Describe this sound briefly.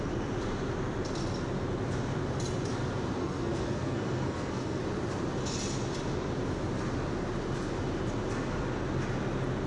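Overhead bridge crane running as it lifts a steam turbine's upper inner casing: a steady, loud mechanical rumble with a low hum. A few light metallic clinks come through now and then.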